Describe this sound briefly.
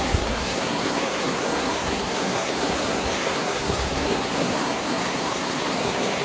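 Shallow, rocky river rushing steadily over small rapids.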